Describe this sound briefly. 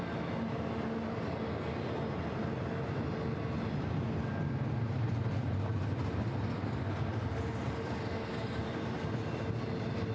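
Double-stack intermodal train's loaded well cars rolling steadily past: a continuous rumble of steel wheels on rail with clickety-clack over the joints, and a faint steady tone underneath.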